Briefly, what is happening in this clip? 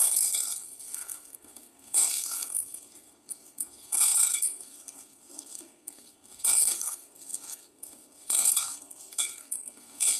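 Chopped onion, green chilli and dried kokum (sola) being squeezed and mixed by hand in a glass bowl.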